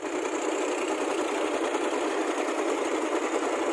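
A small boat's outboard motor running steadily under way, an even, buzzing engine drone that cuts in right at the start.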